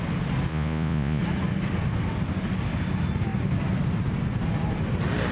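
Busy street ambience: a steady low rumble of city traffic under the murmur of a crowd's voices, with a brief hiss near the end.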